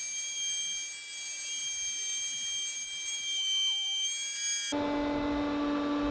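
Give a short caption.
Router mounted in a Triton router table running with a steady high-pitched whine while a walnut board is fed along the fence.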